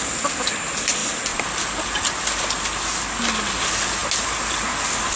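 A chicken gives one short, low cluck about three and a half seconds in, over a steady outdoor hiss with scattered light clicks and rustles.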